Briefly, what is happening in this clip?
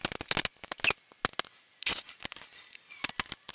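Hand chisel cutting hinge mortises into a wooden lid.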